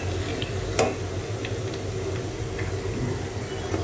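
Urad dal and rice batter spirals deep-frying in oil with a faint steady sizzle, broken by scattered small ticks and one sharper click about a second in from the steel spatula turning them in the pan.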